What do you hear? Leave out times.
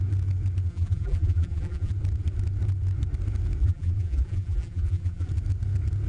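A vehicle's engine running at a steady low drone, with tyre and road noise, while it drives along a gravel track.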